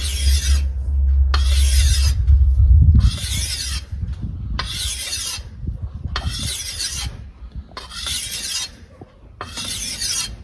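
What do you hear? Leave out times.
A steel sword blade, made from bearing steel, is drawn along a whetstone in rasping scrapes.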